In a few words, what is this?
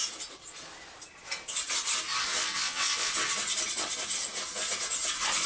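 metal scraping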